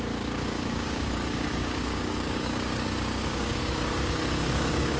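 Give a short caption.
Bajaj Pulsar 220F motorcycle's single-cylinder engine running under way on a winding hill road.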